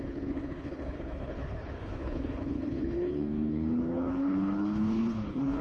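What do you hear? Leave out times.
Beta RR two-stroke enduro motorcycle engine revving under hard acceleration. The pitch climbs and drops back with each gear change.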